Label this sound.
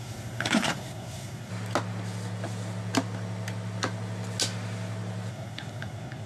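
power drill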